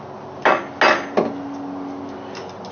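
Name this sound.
batoning wood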